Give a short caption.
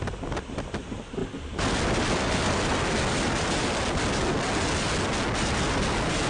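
Rhaetian Railway train running, heard from an open window: a loud, steady rush of wind buffeting the microphone over the rumble of the wheels on the track.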